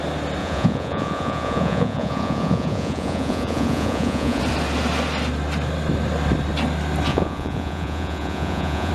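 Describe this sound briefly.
1999 Case 75XT skid steer's four-cylinder diesel engine running steadily, with scattered knocks as the machine works.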